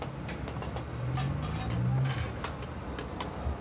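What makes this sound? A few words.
cooking utensils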